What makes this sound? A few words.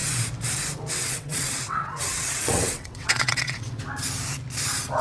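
aerosol can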